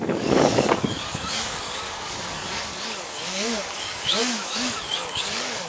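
Electric motor and propeller of a foam RC aerobatic plane, its whine rising and falling in pitch in short repeated surges as the throttle is worked, over a thin steady high whine. A brief rush of noise comes in the first second.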